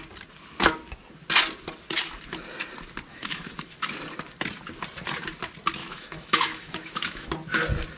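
Footsteps on a hard concrete path, a sharp tap at each step at an uneven walking pace.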